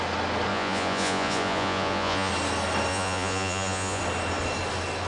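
Hydraulic crawler excavator at work in rubble: a steady engine drone under dense mechanical noise, with thin high-pitched metallic squealing joining in about halfway through.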